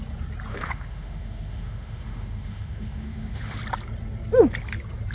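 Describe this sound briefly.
Shallow river water trickling and sloshing as hands work among submerged rocks, with small scattered splashes.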